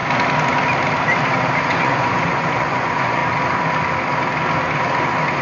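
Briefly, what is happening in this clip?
A drum-mix hot bitumen plant running, with its dust-extraction exhaust fan working beside the mixing drum. It makes a steady, unchanging machine drone with a constant hum.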